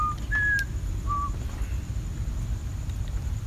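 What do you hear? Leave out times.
Three short whistled notes over a low, steady room rumble.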